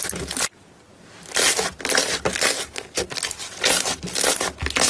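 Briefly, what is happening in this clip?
Slimes being kneaded, pressed and stretched by hand, giving dense, rapid crackling and popping.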